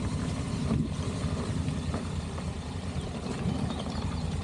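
Honda NC750X motorcycle's parallel-twin engine running steadily as the bike rides along a gravelled forest track, with a couple of short knocks about a second and two seconds in.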